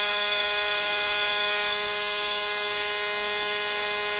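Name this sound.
hum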